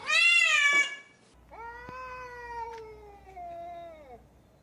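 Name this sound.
cat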